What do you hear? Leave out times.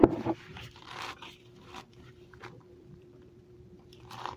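Compressed cornstarch chunks bitten and chewed, giving soft powdery crunches.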